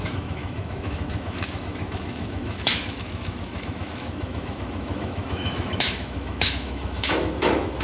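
Hammer knocking on the metal of a tricycle sidecar: a couple of spaced strikes, then a quicker run of blows in the last few seconds. Under it runs the steady low rumble of an idling engine.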